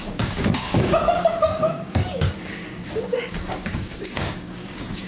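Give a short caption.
Small dog whining.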